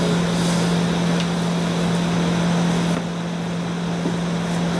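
Steady mechanical hum: a constant low tone under an even hiss, the hiss easing a little just past halfway.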